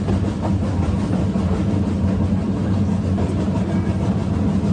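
Steady low mechanical hum with a constant deep drone, like machinery or an engine running at idle.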